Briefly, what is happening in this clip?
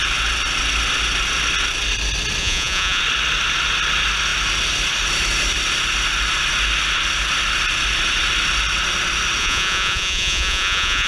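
Wind noise from a kart at speed fills the sound with a steady loud hiss and low buffeting on the onboard microphone. Under it the kart's engine is faintly heard, its pitch rising and falling slowly.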